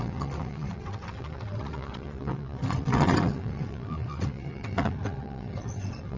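Falgas school-bus kiddie ride's drive motor humming steadily, with scattered clicks and rattles from the plastic steering wheel and dashboard being handled. A louder, short rustling clatter comes about three seconds in.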